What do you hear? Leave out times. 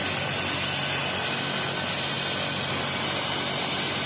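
Rescue helicopter's turbine engine and rotor running steadily on the ground: a constant rush with a steady high whine over it.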